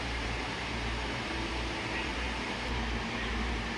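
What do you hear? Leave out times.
Steady hum and rush of an air-conditioning unit's fan in a small room.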